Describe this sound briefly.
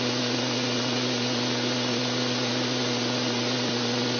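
Steady hiss with a low, even hum underneath, unchanging in level.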